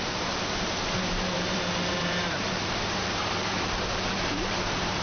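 Pork sizzling on a hot mookata grill pan: a steady, even hiss.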